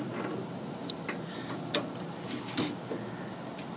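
A few faint, scattered clicks and light taps as the metal brake assembly of a lawn tractor and its brake pad are handled and turned over in the hands.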